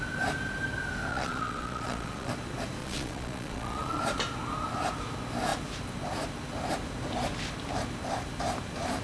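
Fine-point Faber-Castell artist pen scratching on sketchbook paper in quick, short strokes as strands of hair are drawn. The strokes are sparse at first and become quicker and more regular in the second half, about three a second.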